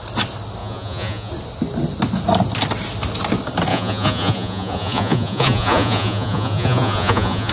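Plastic clicks, creaks and knocks from a 2006 Ford Focus's dashboard radio trim bezel as it is tugged and pried at by hand to pop it off, a scatter of sharp clicks with the loudest knocks a little past halfway.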